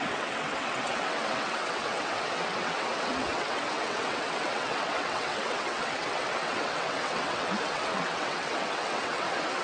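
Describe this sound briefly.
Shallow river running over stones and cobbles: a steady, even rushing of water.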